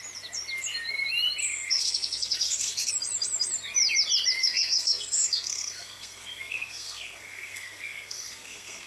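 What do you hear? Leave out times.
Birds singing: clusters of fast, high trills mixed with short chirps.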